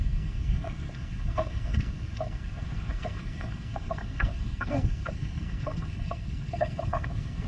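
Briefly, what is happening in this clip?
Water buffalo grazing in shallow water, cropping grass: many short, irregular clicks over a faint, steady low rumble.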